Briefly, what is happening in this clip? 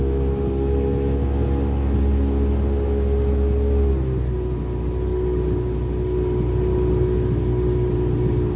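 Sea Rayder F16's Sportjet jet-drive engine running at a steady part throttle, holding the boat at about 20 mph.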